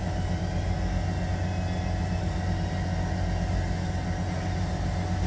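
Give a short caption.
Steady low mechanical rumble with a few faint clicks.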